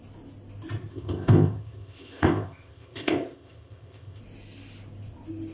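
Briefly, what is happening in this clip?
Metal cake pan being tilted and turned on a countertop, knocking against it in about six separate clunks.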